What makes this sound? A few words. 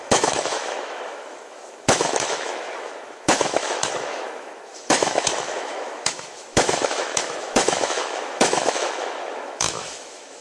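fireworks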